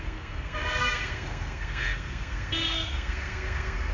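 Steady low traffic rumble with short car horn toots, about half a second in and again about two and a half seconds in.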